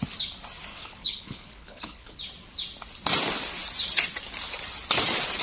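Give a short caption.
Leaves and branches rustling, with sharp snaps of twigs, as overhead branches are pulled down by hand.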